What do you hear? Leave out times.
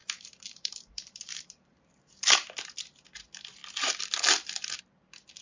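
Foil wrapper of a Pokémon trading-card booster pack crinkling and tearing as it is ripped open by hand.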